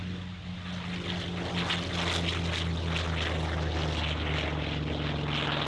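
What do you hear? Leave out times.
Vought F4U Corsair's Pratt & Whitney R-2800 radial engine at takeoff power as the fighter lifts off and climbs past.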